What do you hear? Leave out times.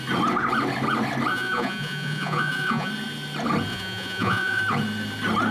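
FDM 3D printer printing.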